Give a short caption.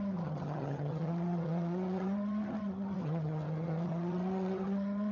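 BMW 128i race car's straight-six engine heard from inside the cockpit.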